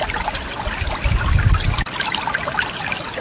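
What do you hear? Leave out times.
Steady trickling of running water, like a small stream, with a few brief low rumbles through it.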